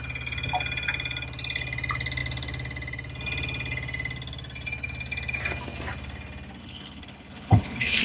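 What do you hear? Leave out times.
On-board sound of a small sailing yacht under way.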